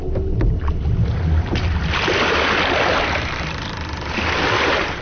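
Water splashing and sloshing around a small rowboat in two long swells, over a low steady rumble.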